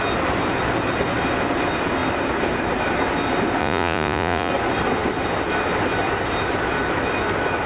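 Nebraska Zephyr's stainless-steel streamlined passenger cars rolling past, a steady noise of steel wheels on the rails.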